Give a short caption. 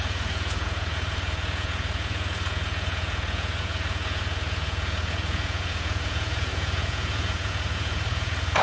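Farm tractor with a front loader running.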